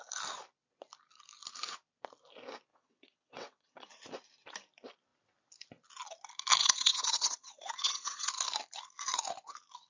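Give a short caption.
Crispy yam chips crunched and chewed, bite after bite, in irregular bursts of crackling with short pauses between mouthfuls.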